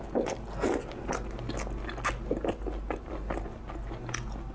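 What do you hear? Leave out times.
A person biting into and chewing crispy battered fried food, close to the microphone: irregular crunches with wet chewing between them.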